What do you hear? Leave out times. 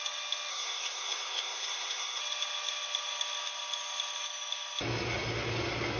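Horizontal metal-cutting band saw cutting through a bar of 316 stainless steel.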